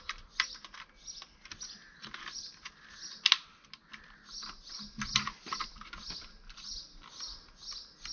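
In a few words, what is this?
electrical connectors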